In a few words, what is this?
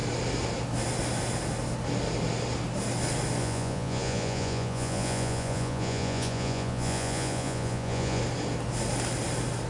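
breathing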